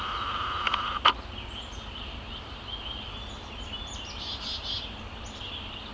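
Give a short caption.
Small birds chirping and calling continuously in woodland over a low steady outdoor rumble.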